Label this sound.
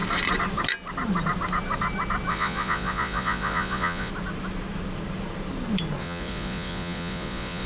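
bird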